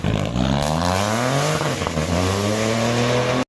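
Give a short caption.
Peugeot 208 rally car accelerating hard, its engine revving up through the gears with two quick upshifts.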